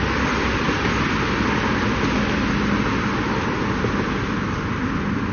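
EMD GR12W diesel locomotive hauling a loaded freight train, heard from a distance as it approaches: a steady rumble mixed with a rushing hiss.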